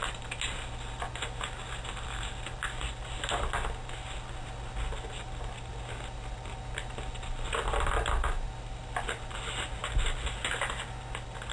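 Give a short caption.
A sheet of paper being folded and creased by hand on a table.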